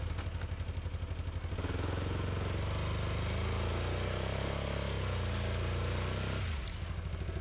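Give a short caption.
Four-wheeler (ATV) engine running loudly and steadily while being ridden, its pitch rising and falling a little with the throttle.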